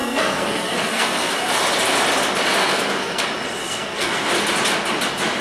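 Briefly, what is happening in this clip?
Freight train of open box wagons rolling past, the wheels squealing with steady high tones and clicking over the rail joints.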